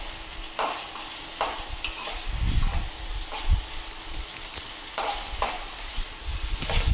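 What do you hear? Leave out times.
A metal spatula scraping and knocking against a metal kadai at irregular intervals as onions and tomato pieces are stirred in hot oil, over a light sizzle of frying.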